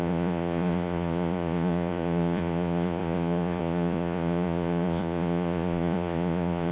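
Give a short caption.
Person eating french fries, with a handful of short, soft mouth clicks spread through, over a steady low electrical hum.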